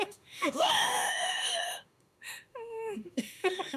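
Two young women laughing in short bursts, with one loud, long burst starting about half a second in.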